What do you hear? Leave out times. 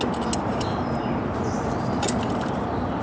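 Steady outdoor background hum with a few light clicks and knocks from a steel C-clamp and a wooden block being set against the brake caliper, ready to push the piston back into its bore.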